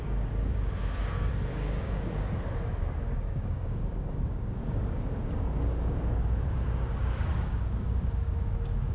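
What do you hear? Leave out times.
Steady low road and engine rumble of a vehicle driving through city traffic.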